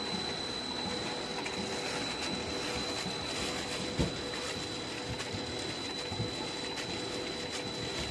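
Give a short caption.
Horizontal flow-wrap (pillow) packing machine running steadily, a continuous mechanical noise with a constant high whine and a fine rapid clatter.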